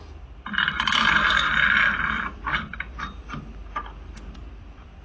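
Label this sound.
metal tools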